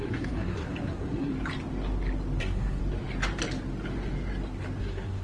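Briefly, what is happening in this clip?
Two people eating fried chicken drumsticks with their hands: quiet wet chewing and the meat being torn off the bones, with scattered small clicks.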